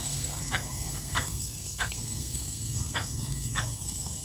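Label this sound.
bird pecking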